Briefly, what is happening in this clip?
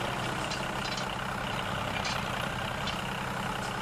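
An engine running steadily at idle, an even drone that does not change, with faint light ticks scattered through it.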